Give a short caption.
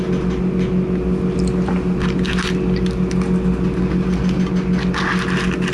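A few faint crackles and taps as crisp fried tortilla taco shells are handled and hot sauce is shaken onto them, over a steady low hum.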